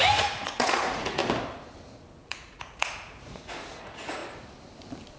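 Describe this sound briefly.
Stainless bolts being started into the holes of an aerator intake-screen panel.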